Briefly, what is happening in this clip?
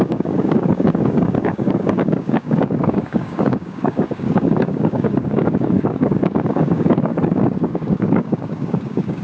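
Wind buffeting a side-mounted microphone on a moving Mitsubishi Delica D5, over the rush of its tyres rolling on rough asphalt.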